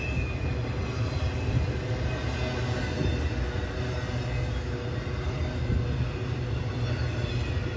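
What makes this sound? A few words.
train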